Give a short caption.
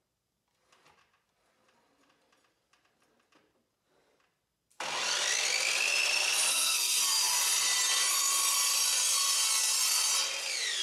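Electric miter saw cross-cutting a pine 1x12 board, after a few faint knocks as the board is set in place.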